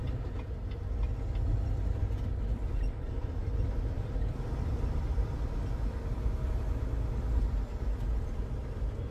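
Semi truck's diesel engine running steadily while driving, heard from inside the cab as a constant low rumble.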